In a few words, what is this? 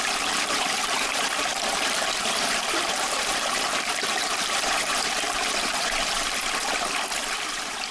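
running water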